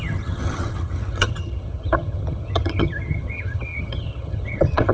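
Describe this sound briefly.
Small birds chirping.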